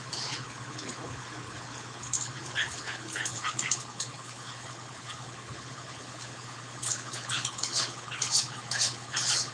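An excited dog greeting its owner: scattered short snuffling, scrabbling and clicking sounds, busier in the last few seconds, over a steady low hum.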